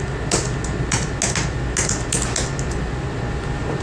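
Computer keyboard typing: about ten separate keystrokes at an uneven pace, stopping about three seconds in.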